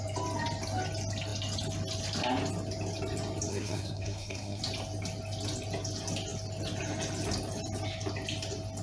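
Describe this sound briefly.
Kitchen tap running in a thin stream onto pieces of conger eel on a perforated plastic mat in a stainless steel sink as they are rinsed; faint and steady.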